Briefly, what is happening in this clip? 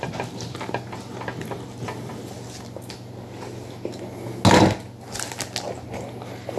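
Paper burger wrapper crinkling and rustling as it is handled, with scattered small crackles and clicks.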